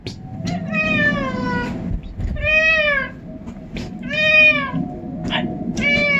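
A domestic cat meowing four times. Each meow lasts about half a second to a second and rises slightly before falling in pitch; the first is the longest.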